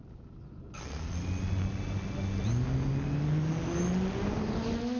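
QAV540G quadcopter's electric motors and propellers spinning up for takeoff from grass. About a second in comes a hum that rises steadily in pitch into a whine, over the rush of the propeller wash.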